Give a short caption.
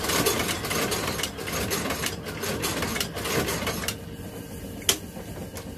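Industrial outsole stitching machine sewing a new leather sole onto a shoe, running with a rapid, even clatter of stitches.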